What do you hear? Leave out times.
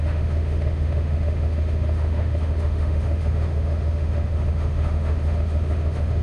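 A boat's engine running steadily with a constant low hum.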